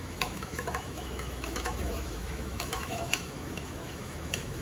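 Metal spoon scraping and tapping against the inside of a tin can while scooping out thick condensed soup: irregular clicks and scrapes, about a dozen, spread unevenly.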